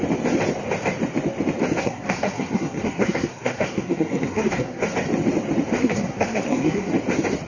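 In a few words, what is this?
passenger train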